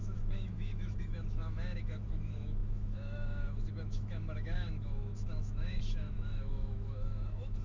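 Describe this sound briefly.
A man talking over the steady low drone of a Nissan 100NX's engine and road noise, heard from inside the cabin while the car cruises.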